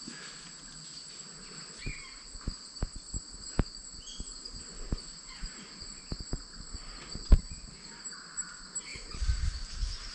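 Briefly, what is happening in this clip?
Insects trilling steadily in the bush as two high, even tones.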